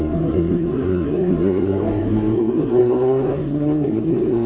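Yamaha R6's inline-four engine pulling under way, its pitch rising slowly and steadily as the motorcycle accelerates, with a brief waver in pitch about three and a half seconds in.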